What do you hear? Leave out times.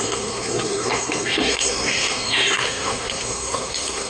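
Rainforest insects calling.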